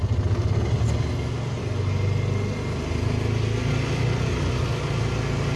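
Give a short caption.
Engine of a Polaris Ranger side-by-side utility vehicle, first idling with an even throb.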